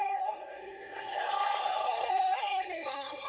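A man's amplified voice chanting long, drawn-out notes in the sung style of a zakir's majlis recitation, each note held steady for a second or more, with glides between them.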